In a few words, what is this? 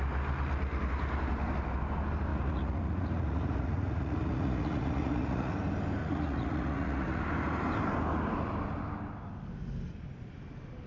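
semi truck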